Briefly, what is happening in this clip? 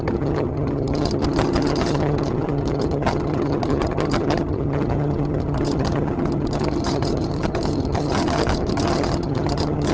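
Loud, steady wind buffeting on the microphone with a low rumble while riding a Daymak Kingston 72V electric scooter. A faint high whine comes and goes a few times.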